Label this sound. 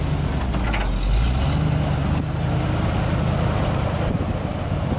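truck engine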